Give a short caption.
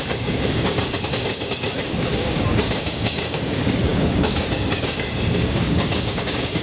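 Wheels of a BNSF intermodal train's trailer-carrying flatcars banging hard over a rail crossing diamond, a continuous loud rapid clatter of wheel impacts as the cars roll past.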